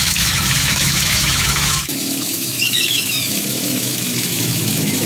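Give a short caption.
Water running and splashing into a plastic basin as chicken heads are rinsed again after a salt rub.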